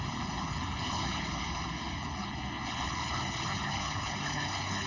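Steady low rumble of machinery under a rushing hiss of water: the old Pearson rock separator is running again, water blasting from its spray bars over the rocks on its perforated deck.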